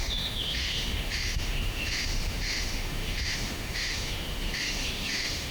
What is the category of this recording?
Soundscapes > Nature